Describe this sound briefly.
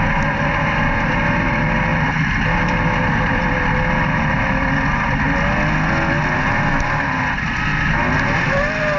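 Dirt-track race car's engine at racing speed, heard loud from inside the cockpit, with wind and rumble. Its note rises and falls repeatedly as the throttle comes off and back on.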